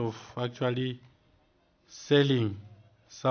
Antony Ncube translates and summerizes what Ottilia said...
Binga, Zimbabwe